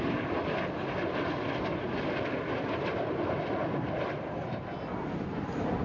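Jet engine of a swept-wing MiG jet fighter flying a display pass: a loud, steady rush of jet noise that dips slightly about five seconds in.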